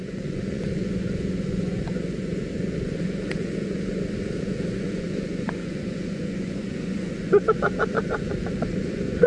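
Yamaha scooter engine running steadily under way, mixed with wind and tyre noise on a gravel dirt road, heard from on board the scooter. About three quarters through comes a quick run of short pitched pulses, and another single one near the end.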